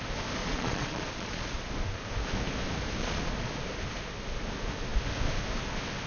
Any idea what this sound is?
Marseille - NagraVI + QTC50
Field-recording, Sea